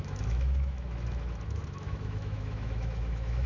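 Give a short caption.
1991 Jeep Cherokee XJ's 4.0 HO inline-six running as it drives a dirt trail, with steady low engine sound.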